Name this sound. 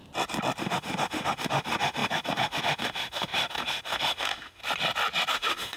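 wood splitting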